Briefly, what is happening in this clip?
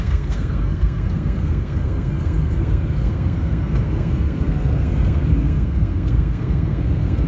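Cabin noise of a Boeing 747-400 on its landing roll: a steady low rumble of engines and runway.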